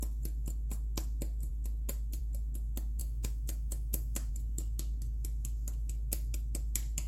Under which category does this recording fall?
Sound effects > Objects / House appliances